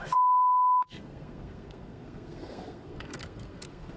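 The end of a shouted exclamation, then a censor bleep: one steady, pure high beep lasting under a second, with all other sound cut out beneath it, masking a swear word. After it there is quiet open-air background with a few faint clicks.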